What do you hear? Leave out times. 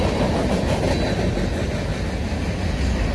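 Covered hopper cars of a long freight train rolling past close by: a steady rumble of steel wheels on rail that swells and fades as the cars go by.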